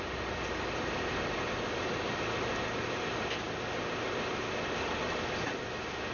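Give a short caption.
1998 Mitsubishi Fuso Aero Midi MK (KC-MK219JVF) city bus under way, heard from inside the passenger cabin: steady diesel engine and drivetrain noise over road rumble, with a faint steady high whine.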